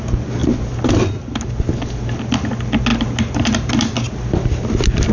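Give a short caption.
A screwdriver clicking and scraping in the screws of a Megger DLRO10HD's plastic case as they are backed out. Irregular plastic clicks and knocks are heard as the case is handled.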